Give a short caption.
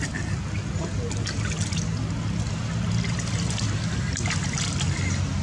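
Water trickling and splashing into a plastic basin as a baby monkey is washed by hand, over a steady low hum.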